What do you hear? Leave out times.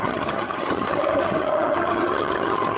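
Sur-Ron X electric dirt bike on the move: the electric motor and drivetrain whine, rising and falling in pitch with speed, with frequent knocks and rattles over bumps in the trail.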